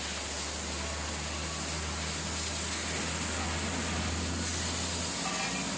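Hydraulic press brake running: a steady low hum from its hydraulic drive that cuts off about five seconds in, over a steady hiss of workshop noise.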